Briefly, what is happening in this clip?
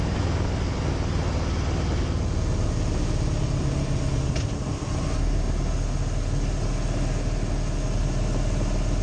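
Motorcycle riding at road speed: the engine runs steadily under a heavy, low wind rumble on the bike-mounted microphone.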